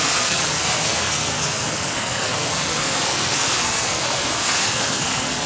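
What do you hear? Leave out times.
Motor vehicles driving through floodwater: a steady wash of churning, splashing water with engines running underneath.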